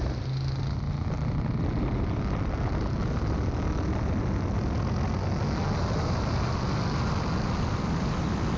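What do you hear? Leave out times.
Twin-turbo 427 ci LS V8 of a 1961 Buick Skylark, heard from a hood-mounted camera.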